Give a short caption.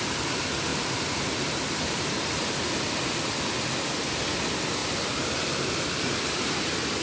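Waterfall in flood, a heavy volume of water pouring over a rock face: a steady, even rush that holds at the same level throughout.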